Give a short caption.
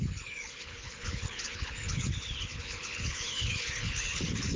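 Flock of common starlings chattering all at once: many overlapping whistles, squeaks and clicks, with wind gusting on the microphone.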